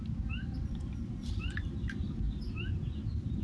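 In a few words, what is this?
bird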